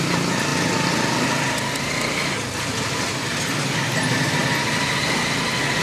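The small motorcycle engine of a tricycle running steadily as it rides along, its note dipping slightly about two and a half seconds in.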